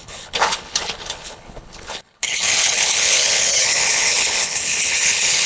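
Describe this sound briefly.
Angle grinder with a cut-off disc cutting through the steel shell of an old water-heater tank: a steady, hissing grind with a faint motor whine underneath.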